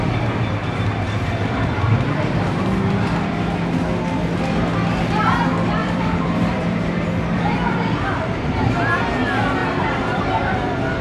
Soundscapes > Indoors
Arcade games area. (Take 1) I made this recording in Xentro mall, located in Calapan city (Oriental Mindoro, Philippines). One can hear the atmosphere of the noisy arcade games area, with kids and teen-agers playing. Recorded in August 2025 with a Zoom H5studio (built-in XY microphones). Fade in/out applied in Audacity.